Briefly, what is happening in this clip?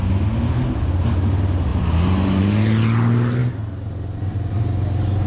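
Motorcycle engine heard from the rider's seat, pulling through the gears.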